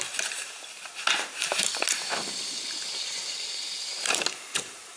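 Handling noise: scattered light clicks and knocks, with a faint high hiss for about two seconds in the middle, as the camera is moved in closer.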